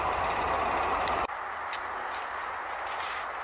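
Steady outdoor background noise with a low rumble. It cuts off abruptly a little under halfway through, leaving a quieter hiss with a few faint rustles.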